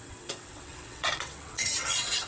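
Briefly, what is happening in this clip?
Stainless-steel slotted skimmer clinking and scraping against a steel pot and a steel plate as roasted cashew pieces are scooped out of ghee and tipped onto the plate: a string of separate sharp clinks.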